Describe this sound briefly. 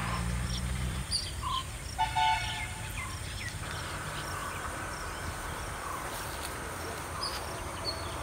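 Rural outdoor ambience: scattered short bird chirps over a constant low rumble.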